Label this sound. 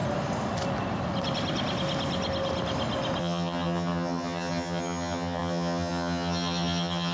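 bird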